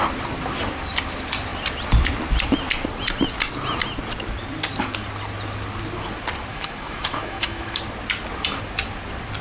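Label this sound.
spoon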